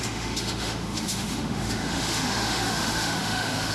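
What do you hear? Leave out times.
Mahindra farm tractor's diesel engine running steadily under load while pulling a loaded trolley over a rough dirt track.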